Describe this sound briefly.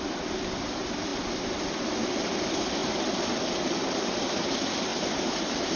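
WashTec SoftCare 2 Pro car wash brushes spinning against the car with water spraying.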